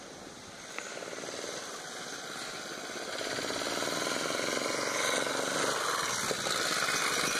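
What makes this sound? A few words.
go-kart engine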